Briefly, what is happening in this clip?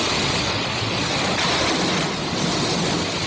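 River rapids: white water rushing steadily over rocks, a continuous even noise that neither builds nor fades.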